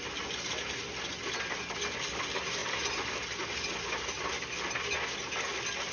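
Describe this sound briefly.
Coins clattering and sliding off the steel tray into a Coinstar coin-counting machine, with the machine's mechanism running steadily as it counts them.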